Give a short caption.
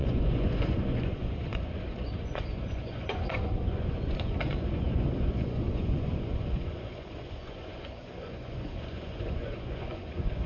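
Wind rushing over the microphone of a mountain bike rider's on-board camera, with the rumble and rattle of the bike riding a dirt trail and a few sharp knocks.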